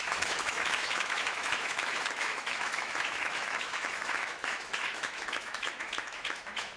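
A small audience applauding: dense clapping that thins out to scattered claps toward the end.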